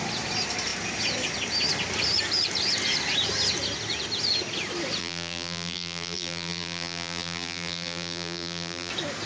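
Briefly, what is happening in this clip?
Jacobin pigeons cooing.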